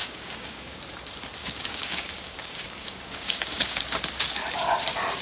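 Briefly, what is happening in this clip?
Dogs snuffling and rummaging through a woodpile among dry twigs and dead bracken: faint rustling with a scatter of small twig crackles and snaps.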